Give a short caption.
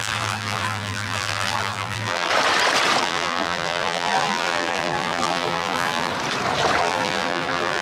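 Small waves lapping and trickling over shoreline stones, the wash rising and falling in surges.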